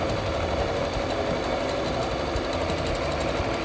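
Singer electric sewing machine running steadily at speed, stitching a seam.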